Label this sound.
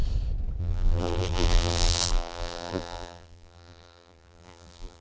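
water splash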